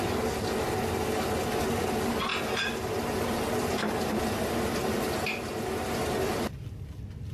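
A metal spoon scooping and scraping thick Greek yogurt into a hollowed-out peach, with a few sharp clinks of the spoon. About six and a half seconds in it cuts to a quieter crinkling of plastic wrap being pressed around the filled peach.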